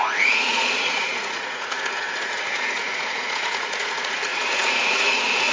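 Cuisinart electric hand mixer starting up with a quickly rising whine, then running steadily, its beaters churning sugar into a wet banana and butter batter in a glass bowl.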